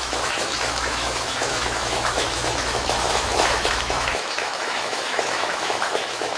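Audience applauding with dense clapping that thins out near the end. Under it, a steady low hum cuts off about halfway through.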